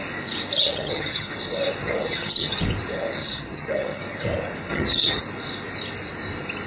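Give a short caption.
Small garden birds calling.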